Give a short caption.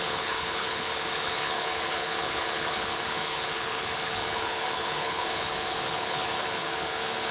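Pressure washer running steadily, its motor and pump giving a constant whine under the hiss of the wand's water spray as it rinses foam off a truck's tailgate.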